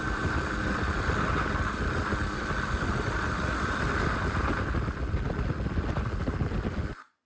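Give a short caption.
Helicopter cabin noise.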